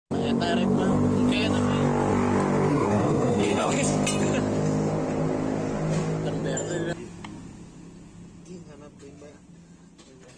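A motorcycle engine running steadily and loudly. It cuts off suddenly about seven and a half seconds in, leaving only faint clicks of metal parts being handled.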